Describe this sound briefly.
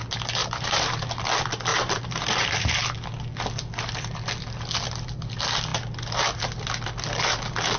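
Plastic trading-card pack wrappers crinkling and tearing as packs are ripped open, in irregular rustling spurts, while cards are handled and stacked. A steady low hum runs underneath.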